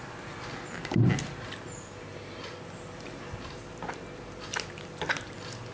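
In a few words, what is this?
dough mixing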